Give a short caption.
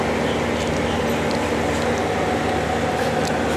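A steady mechanical hum: a constant drone with a few steady tones over an even noise, with a few faint ticks.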